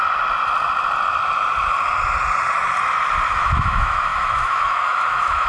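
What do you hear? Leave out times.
Hydraulic pump of a radio-controlled Kubota U17 model mini excavator running with a steady high whine while the boom and arm move.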